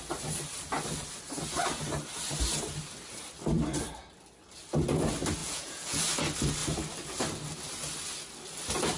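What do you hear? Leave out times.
A large clear plastic bag crinkling and rustling as a heavy cardboard box is pulled out of it, with a few dull thumps of the box being handled.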